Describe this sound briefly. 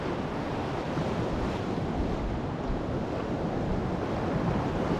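Steady rush of river whitewater with wind buffeting the microphone.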